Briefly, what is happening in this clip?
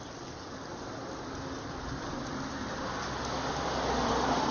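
Outdoor ambience with birds calling.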